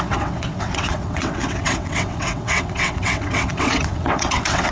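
Snap-off utility knife cutting a sheet of origami paper, a run of short scraping strokes of the blade through the paper.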